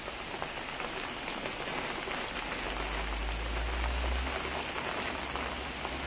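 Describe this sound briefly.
Very heavy rain pouring down steadily, a dense hiss of drops pattering on surfaces.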